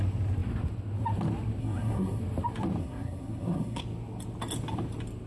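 Scattered light clicks and knocks of hard plastic toy parts being handled: a toy jack's handle being worked and the plastic wheel of a ride-on toy car being moved.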